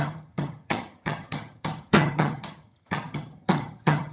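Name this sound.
hand slap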